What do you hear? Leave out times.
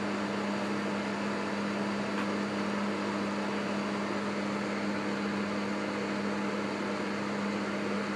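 Steady low electrical hum over an even hiss of room noise.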